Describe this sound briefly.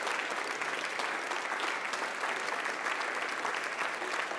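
Audience applauding.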